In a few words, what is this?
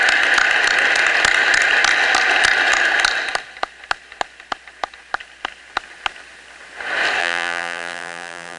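applause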